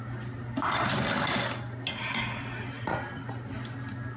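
A plastic slotted spoon scraping and knocking in the stainless steel inner pot of an Instant Pot as turkey necks are worked in melted butter. There is a rough scraping stretch about a second in, then a few sharp knocks, over a steady low hum.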